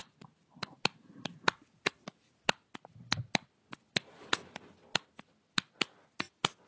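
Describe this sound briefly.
Wooden-handled rake dragged over wet grass and soil, the handle carrying the camera: a steady run of sharp clicks and taps.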